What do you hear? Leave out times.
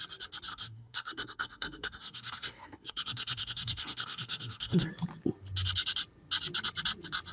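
Stampin' Blends alcohol marker scribbling on cardstock: fast back-and-forth scratching strokes of the marker tip, in runs broken by a few short pauses.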